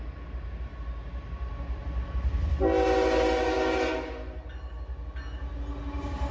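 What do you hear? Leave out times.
Canadian Pacific freight train's diesel locomotive approaching, its low rumble growing steadily louder.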